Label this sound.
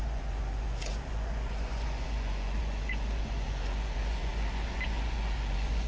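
car engine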